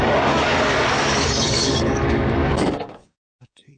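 Dense, noisy horror drone with steady low tones, ending nearly three seconds in with a loud crash, after which the sound cuts off suddenly to near silence.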